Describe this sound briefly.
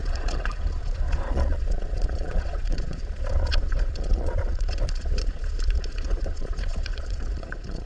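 Underwater sound picked up by a camera held in the water over a coral reef.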